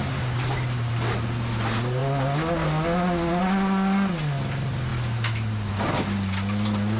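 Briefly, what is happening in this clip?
Volvo 245 folkrace car's engine heard from inside the cabin, driven hard. Its revs rise and fall over and over as the car is pushed round a slippery track.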